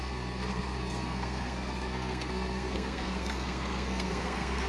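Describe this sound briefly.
JCB 16C-1 mini excavator's three-cylinder diesel engine running steadily under hydraulic load while it digs, its low note shifting as the work changes.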